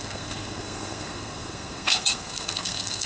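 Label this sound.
kettle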